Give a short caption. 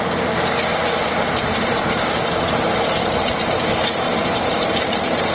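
Case IH tractor's diesel engine running steadily under load while pulling a trailed Proforge Inverta disc cultivator through ploughed soil.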